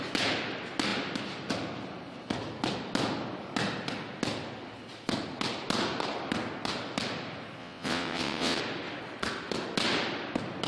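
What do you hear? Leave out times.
Boxing gloves striking focus mitts in quick combinations.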